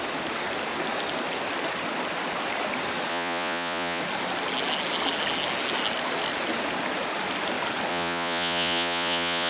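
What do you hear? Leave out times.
Shallow creek water running over rocks in a steady, even rush.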